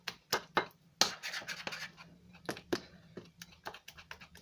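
A utensil stirring a thick mixture of cornstarch and PVA glue in a glass bowl. It clicks irregularly against the glass, a few times a second, with a longer scrape about a second in.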